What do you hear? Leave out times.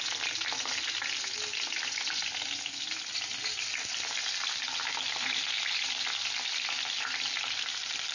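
Masala-stuffed brinjals sizzling and crackling in hot oil in a pan as they are laid in one after another.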